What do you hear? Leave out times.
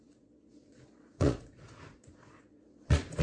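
High-heeled platform ankle boots stomping on smashed pumpkin pieces on a wooden floor, crushing the pumpkin.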